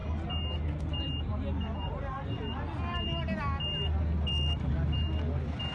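A vehicle's reversing alarm beeping at an even, steady pace, about three short high beeps every two seconds, over the low hum of a running engine.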